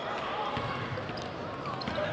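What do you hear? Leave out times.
Live game sound in a large gym: a basketball dribbling on the hardwood court, sneakers squeaking, and crowd voices and shouts.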